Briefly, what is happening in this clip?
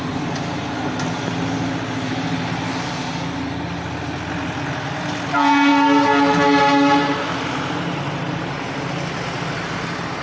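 Darjeeling Himalayan Railway toy train sounding its whistle.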